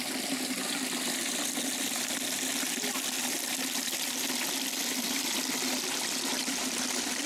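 Spring water running steadily over the concrete lip of a spring-fed pool: a continuous trickling, splashing wash with a steady low hum underneath.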